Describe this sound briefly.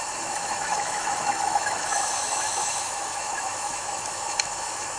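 Underwater ambient noise picked up by the camera.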